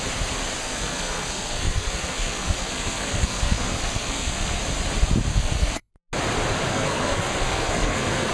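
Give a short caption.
Steady rush of Horsetail Falls' water pouring down a cliff.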